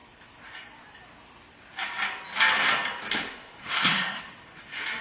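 Chain rattling and scraping over a steel gate bar while an African elephant tosses the tyre hung from it. It comes in several loud, jangly bursts starting about two seconds in.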